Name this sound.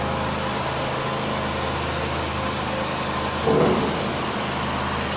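engine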